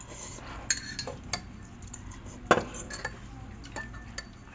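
Metal cutlery clinking against a ceramic bowl while eating noodles: several sharp, scattered taps, the loudest about a second in, near the middle and just before the end.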